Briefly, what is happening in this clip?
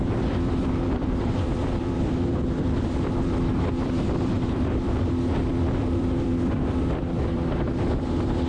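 A small fishing boat's motor running at a steady speed under way, with wind buffeting the microphone.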